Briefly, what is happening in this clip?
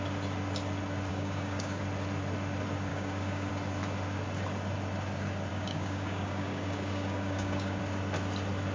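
Steady low machine hum of a room appliance, with faint scattered clicks and smacks of chewing and handling food with the fingers.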